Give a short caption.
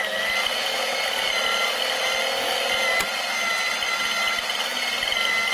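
Small electric motor driving the plastic gear train of a BMW R90S engine model kit: a steady whine of several wavering tones as the painted gears turn somewhat unevenly, which the builder blames on the paint.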